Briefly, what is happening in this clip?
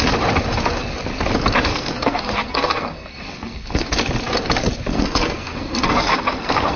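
Mountain bike descending a rough trail of dirt and stone slabs: tyres rolling and the bike rattling, with a constant rumble and many sharp knocks.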